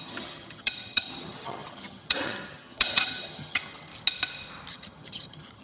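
Wrench and bolts clinking against a Subaru EJ20 engine block as its 12 mm case bolts are loosened: about ten sharp metallic clinks with a short ring, irregularly spaced and growing fainter near the end.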